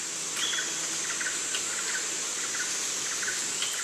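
Tropical jungle ambience: a steady high-pitched insect drone with short chirping calls repeating about once a second.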